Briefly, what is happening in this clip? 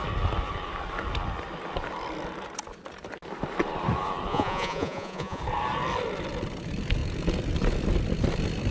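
Mountain bike riding over dirt and gravel: continuous tyre and rolling noise, with scattered sharp clicks and knocks from the bike over bumps.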